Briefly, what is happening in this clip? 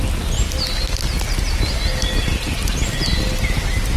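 Wood campfire crackling, with a few sharp pops.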